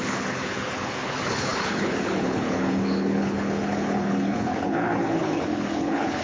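Motorcycle and ATV engines running as they ride past one after another, with a rise and fall in engine pitch near the end as one is revved and eased off.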